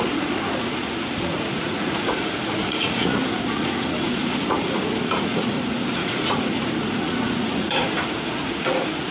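Butter garlic sauce bubbling and sizzling around shrimp in a large metal pan while a metal spatula stirs them, clicking and scraping against the pan several times, loudest about seven and a half seconds in. A low steady hum comes and goes underneath.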